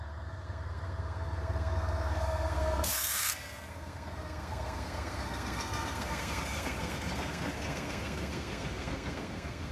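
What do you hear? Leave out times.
CN freight train passing close by.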